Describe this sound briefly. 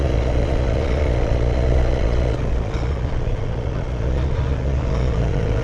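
Motorcycle engine running while riding along, with a steady rush of wind and road noise.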